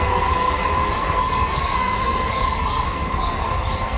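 A receding EMU local train: a low rumble with a steady whine over it. A bird gives a rapid run of short, falling chirps from about a second in.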